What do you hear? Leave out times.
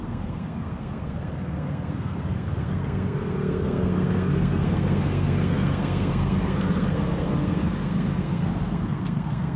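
A motor vehicle's engine running.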